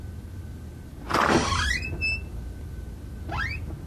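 A door being opened: a sudden clunk of the latch about one and a half seconds in, followed by short, rising squeaks of the hinge, with one more squeak near the end.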